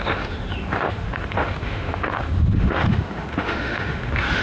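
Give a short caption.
Footsteps of a person walking in trainers along a path, a run of short, irregular steps.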